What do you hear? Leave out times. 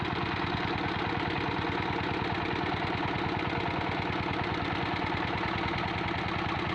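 Single-cylinder 'dompeng' diesel engine idling steadily with an even, rapid chugging beat.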